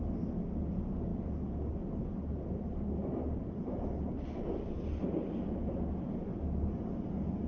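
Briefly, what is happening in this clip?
Cabin sound of a Moscow Metro 81-775/776/777 train running through the tunnel: a steady, loud rumble of wheels and running gear.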